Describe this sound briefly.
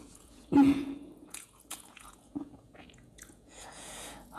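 Close-miked chewing of a person eating rice and pork.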